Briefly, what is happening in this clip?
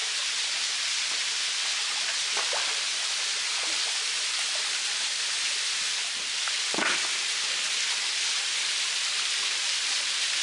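Steady rushing of a small waterfall pouring into a shallow forest pool, with about four short splashes as hands move through the water among the stones.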